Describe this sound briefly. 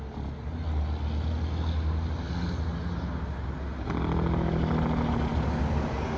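Heavy diesel engines of semi trucks pulling past close by, one after another, with a deep, steady engine note that comes and goes as each rig passes.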